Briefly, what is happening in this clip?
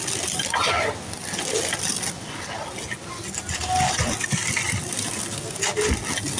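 Dry sand-cement lumps crumbling and crunching in bare hands, with loose grit and dust pattering down in irregular bursts.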